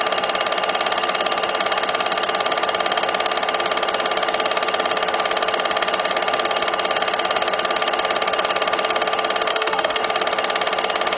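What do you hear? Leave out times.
8mm film projector running: a steady mechanical whirr with a constant hum that does not change.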